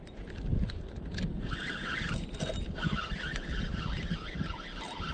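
Spinning fishing reel being cranked, its gears whirring steadily as line is retrieved, starting about one and a half seconds in. Wind buffets the microphone throughout.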